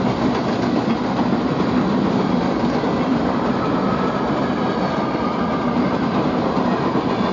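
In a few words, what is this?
freight train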